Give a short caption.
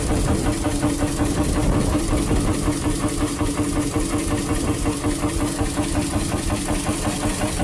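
1932 Beijer 20 hp horizontal two-stroke hot-bulb engine running steadily on raw oil, with a rapid, even beat.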